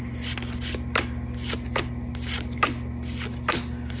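Pokémon trading cards flipped through one at a time, each card slid from the back of the pack to the front with a short papery snap, about two or three a second, over a steady low hum.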